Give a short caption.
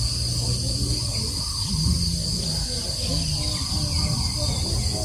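Crickets chirring in one steady high-pitched drone, with faint distant voices underneath.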